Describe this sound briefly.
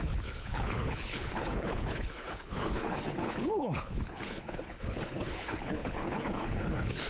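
Mountain bike descending a rough dirt and stone trail: tyres rolling and scrabbling over the ground, with constant knocks and rattles from the frame, chain and suspension over bumps. Wind buffets the camera microphone throughout.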